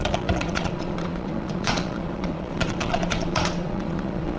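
Typing on a computer keyboard: a run of quick key clicks, with two louder keystrokes about two seconds and three and a half seconds in, the Return key entering each typed command. The typing stops a little before the end.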